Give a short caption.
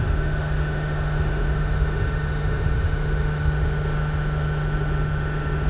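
Steady electrical hum with a thin high whine over faint hiss, unchanging throughout.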